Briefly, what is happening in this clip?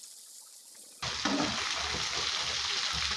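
Snakehead fish pieces frying in hot oil in a metal wok, a steady loud sizzle as the pieces are turned with tongs.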